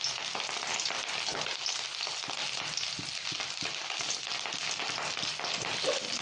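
Eggplant slices shallow-frying in hot oil: a steady sizzle with fine crackling.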